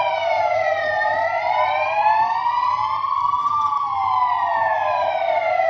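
Sirens of several emergency vehicles wailing together, their overlapping tones rising and falling slowly in pitch, about one full rise and fall every five seconds.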